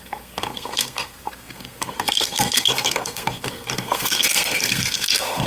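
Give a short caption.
Scattered small clicks, taps and scrapes as a copper house wire is pushed into the push-in back-wire hole of a Lutron three-way dimmer switch and the switch's metal yoke and plastic body are handled.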